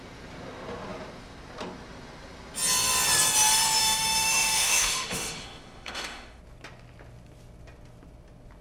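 Butcher's band saw cutting through a slab of beef: a loud, harsh rasp with a whining tone, starting about two and a half seconds in and lasting about two and a half seconds. A shorter scrape follows.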